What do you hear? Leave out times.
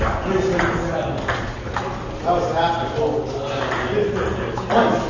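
Table tennis balls being struck by paddles and bouncing on the table during rallies: a run of short, sharp, light clicks at an irregular pace.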